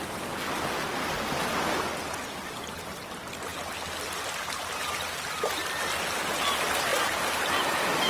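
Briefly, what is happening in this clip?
Ocean surf ambience.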